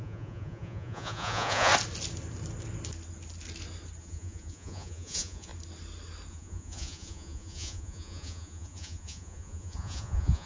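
Metal choke chain clinking in short scattered bursts as it is handled and slipped around a puppy's neck, over a low steady hum. A few low thumps near the end are the loudest sounds.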